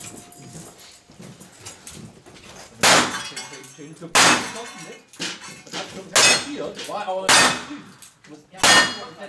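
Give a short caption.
Gunshots, each answered by the clang of a struck steel target.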